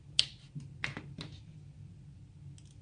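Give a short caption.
A handful of short, sharp clicks and taps from a marker being handled and set down on paper.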